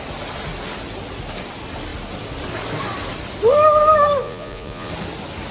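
Steady rushing of a shallow river with a man splashing through it, ducking under and standing up. A little under four seconds in, a high voice calls out once, held for almost a second.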